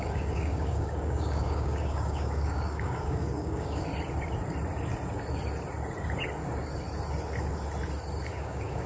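Insects droning steadily in a high, even band over a faint low rumble, with a few faint short chirps scattered through.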